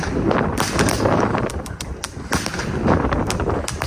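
Fireworks going off: sharp bangs and crackles at irregular intervals, several close together, over a low background rumble.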